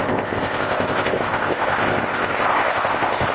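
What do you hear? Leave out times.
Boeing CH-47 Chinook tandem-rotor helicopter hovering low with an army jeep on a sling load beneath it: a loud, steady, rapid beat from its two rotors.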